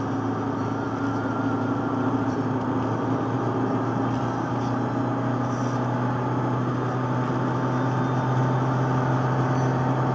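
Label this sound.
car interior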